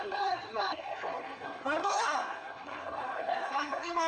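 Speech: actors' voices talking over the stage microphones, without a break.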